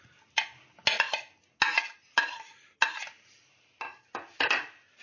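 Steel spoon scraping and clinking against a plate, about nine sharp strokes with short scrapes, as chopped onion is pushed off the plate into a bowl of yogurt.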